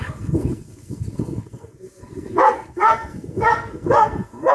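A dog barking five times in quick succession, about two barks a second, after a couple of seconds of low muffled noise.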